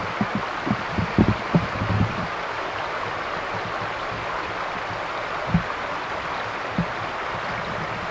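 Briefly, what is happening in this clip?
Steady outdoor hiss, like a distant burn or wind.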